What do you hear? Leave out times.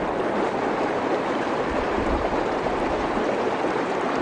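Shallow creek running over rocks: a steady rush of water.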